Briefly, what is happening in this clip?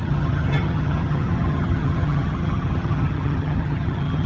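Busy road traffic at a city junction: engines of motorcycles, cars and a CNG auto-rickshaw passing close.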